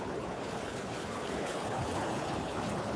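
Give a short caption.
Sea surf washing against a rocky shore: a steady wash of noise.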